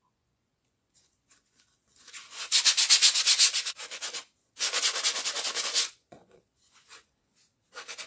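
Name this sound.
jigsaw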